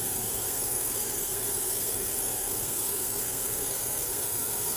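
Steady high hiss of steam and sizzle from a pot of hot palm-oil gravy as water is added. It starts and stops abruptly.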